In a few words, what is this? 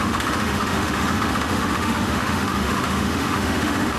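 motorcycle engine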